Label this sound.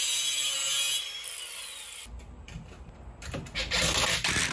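cordless drill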